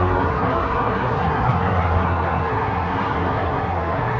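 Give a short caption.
Steady outdoor background noise with a continuous low hum.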